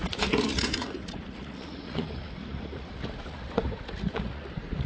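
Wind buffeting the microphone as a low rumble, with sharp clicks and knocks clustered in the first second and a few more scattered later, from a small bass being handled and unhooked on a boat deck.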